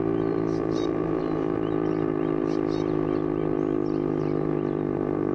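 STL-10 tsunami warning siren sounding a steady alert tone for its weekly test: one loud, unwavering drone with strong overtones.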